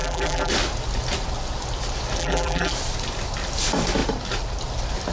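A plastic bag rustling as it is handled, with scattered small clicks and one sharp knock about four seconds in, over a low steady rumble.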